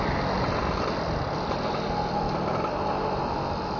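Yamaha F1ZR's 110cc two-stroke single-cylinder engine running at a steady pace while riding, mixed with wind and road noise.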